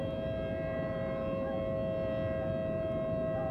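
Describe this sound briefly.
Outdoor civil defense siren sounding a steady two-tone warning, one held chord that does not rise or fall, over a rough rushing noise. With a tornado on the ground close by, this is a tornado warning.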